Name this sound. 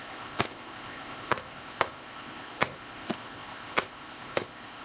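chopping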